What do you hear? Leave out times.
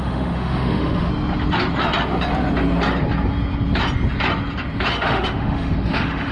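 Hydraulic excavator with its diesel engine running steadily, and frequent clanks, knocks and scrapes as the steel bucket digs through mud and stones.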